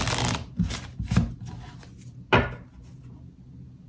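A tarot deck being shuffled by hand: a rustle of cards, then a few sharp card strokes, the loudest about two and a half seconds in, and the shuffling stops about three seconds in.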